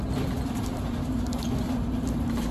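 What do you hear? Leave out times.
City bus driving along the road, heard from inside the cabin: a steady drivetrain hum over low road rumble.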